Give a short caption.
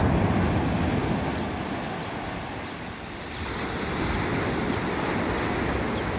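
Ocean surf breaking and washing up a sandy beach, with wind buffeting the microphone.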